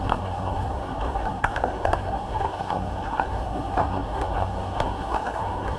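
Husked black walnuts being stirred in a bucket of water with a stick: the water sloshes and the hard nuts clack and knock in irregular clicks, a few a second, with one louder knock a little past halfway.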